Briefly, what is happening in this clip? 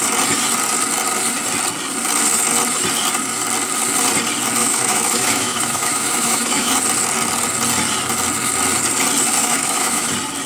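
Super 8 film projector running: a steady mechanical whirr and clatter from its film-advance mechanism.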